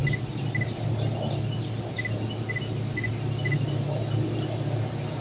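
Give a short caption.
Insects calling in a steady high-pitched whine.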